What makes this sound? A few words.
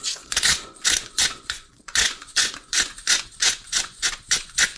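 pepper grinder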